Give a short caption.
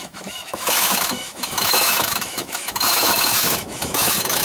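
Sailboat sheet winch being cranked with a winch handle.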